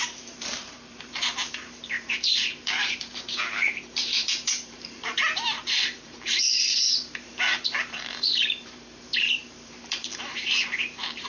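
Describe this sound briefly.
Young budgerigar chattering in an irregular run of short chirps, squawks and warbles: a baby budgie's babble as it begins learning to talk.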